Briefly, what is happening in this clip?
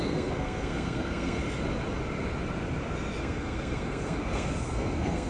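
R179 subway train running through a tunnel, heard on board: a steady rumble of wheels on rail.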